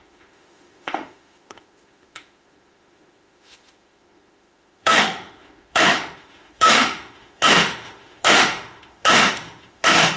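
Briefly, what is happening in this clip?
Hammer blows pounding soft lead balls flat into discs on the anvil of a steel bench vise.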